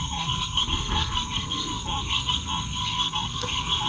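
Night chorus of frogs calling in rapid repeated pulses over a steady, high insect drone.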